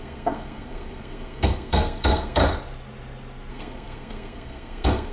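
Hammer blows on a wood block set on a Dana 44 differential carrier case, driving a Torq lunchbox locker into place: four quick blows about one and a half seconds in, then three more near the end.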